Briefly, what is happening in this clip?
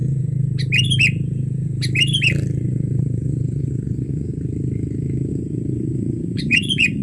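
Sooty-headed bulbul (kutilang) giving loud, sharp call notes, each a quick downward sweep, about nine at irregular intervals, some in close pairs. A steady low rumble runs underneath.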